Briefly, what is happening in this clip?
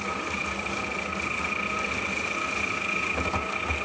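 Dry flush toilet's electric motor running after the flush button is pressed, twisting the foil-lined bag shut and pulling it down to seal the waste.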